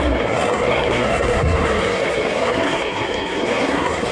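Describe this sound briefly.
RC model wheel loader running as it digs in soil: a steady motor and hydraulic drone whose pitch rises and falls a few times.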